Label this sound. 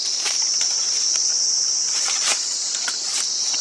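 insects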